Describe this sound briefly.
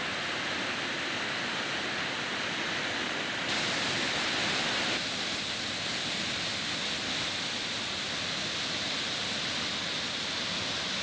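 White water of the Sol Duc River rushing over rocks and pouring down the falls: a steady, hissing rush of water.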